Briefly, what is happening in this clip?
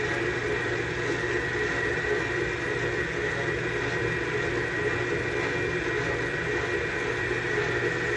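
Electric stand mixer running steadily with its dough hook, kneading pie-crust dough: a constant motor hum with a faint whine.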